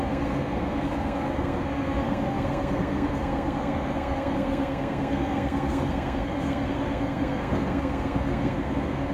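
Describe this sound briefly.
Running sound of an E231 series electric commuter train heard from inside the car: a steady rumble of wheels on rail with a constant hum.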